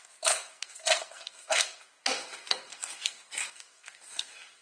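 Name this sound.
food mixing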